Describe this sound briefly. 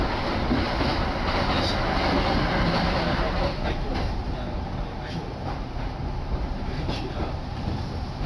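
Interior noise of a Kintetsu electric train pulling out of a station and running on, with wheels clicking over rail joints.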